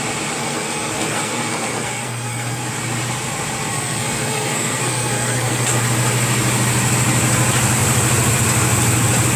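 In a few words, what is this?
car engine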